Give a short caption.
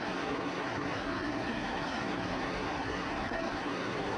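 Steady cockpit noise inside an F-16 Fighting Falcon in flight: engine and rushing air heard through the canopy as an even, unbroken roar.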